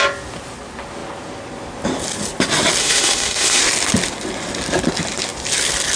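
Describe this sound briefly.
Bubble-wrap and plastic packaging crinkling and rustling in uneven bursts as bubble-wrapped aluminium panels are handled in a cardboard box.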